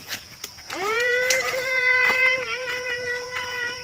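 A single long drawn-out call, about three seconds. It swoops up in pitch at the start, holds one steady note with a slight waver, and drops away at the end.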